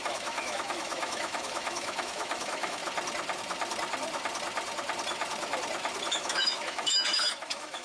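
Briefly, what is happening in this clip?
Diesel engine of a narrow-gauge Motor Rail locomotive idling with a fast, even knock.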